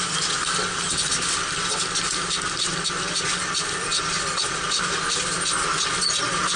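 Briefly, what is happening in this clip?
Ballpoint pen drawn along a plastic ruler on notebook paper, ruling lines: faint scratching with many small irregular ticks.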